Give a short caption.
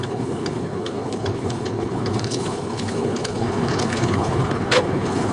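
Car running along a road, heard from inside the cabin.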